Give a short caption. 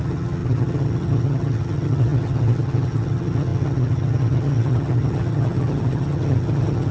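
Cabin sound of a De Havilland Canada Dash 8 Q400 turboprop on approach: its propellers make a steady, loud low drone under a constant rush of engine and air noise, with a faint high whine above it.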